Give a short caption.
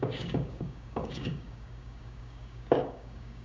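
Metal knocks and clinks as a cast-iron Pickering governor and a hand reamer in a T-handle tap wrench are handled and the reamer is set into the governor's bore, with a few sharp strikes.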